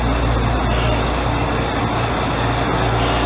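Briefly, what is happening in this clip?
Diesel railcar's engine idling steadily at the platform, a constant low hum.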